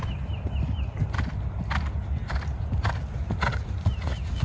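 A horse's hoofbeats on grass as it canters up to a cross-country fence and takes off over it, about two dull beats a second.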